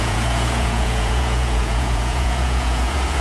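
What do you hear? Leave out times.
Heavy truck's diesel engine running steadily with a deep rumble as a Hino 500 truck and its trailer drive past and away, with a hiss of tyres and spray on the wet road and falling rain.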